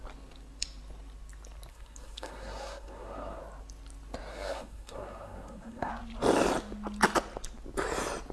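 A person slurping and chewing noodles, with several noisy slurps a second or two apart.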